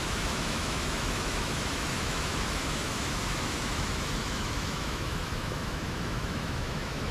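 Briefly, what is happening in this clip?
Buttermilk Falls waterfall: a loud, steady rush of falling water with no let-up.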